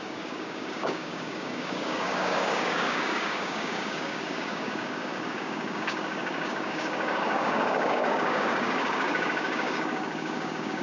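Steady outdoor background noise that swells twice, with a sharp click about a second in and a fainter one midway.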